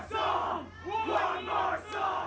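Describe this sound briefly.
Crowd of many voices shouting and yelling in a loud, continuous stretch between songs, with no instruments playing and a low steady hum underneath.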